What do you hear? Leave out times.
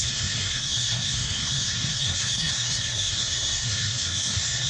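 Steady, high insect drone running without a break over a low steady rumble.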